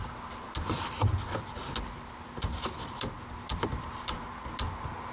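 Sharp plastic clicks, one or two a second and unevenly spaced, from a hand working an LED bulb in and out of the clips of a truck's overhead map light housing.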